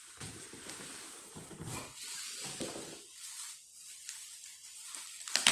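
Cardboard box flap and bubble wrap being handled: irregular rustling and crinkling of plastic as a wrapped pot is lifted out of its box, with one louder crackle about five seconds in.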